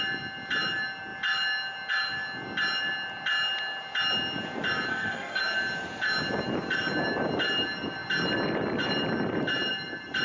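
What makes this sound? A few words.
train bell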